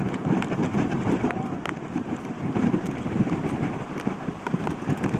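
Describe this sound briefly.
Wind buffeting the microphone in heavy rain, a choppy rumble with many sharp ticks of raindrops striking the phone and rain gear.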